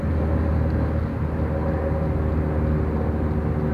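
Steady low rumble of city traffic, an even engine drone with no single vehicle passing by.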